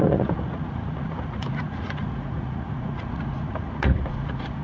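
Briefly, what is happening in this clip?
Irregular clicks, knocks and plastic rattles as the interior trim pieces of a minivan sliding door are pried and handled, with a few sharp snaps standing out. A steady low hum runs underneath.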